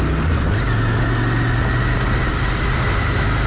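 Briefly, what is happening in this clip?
Royal Enfield Interceptor 650's parallel-twin engine running steadily while riding at road speed, under a rushing haze of wind and road noise.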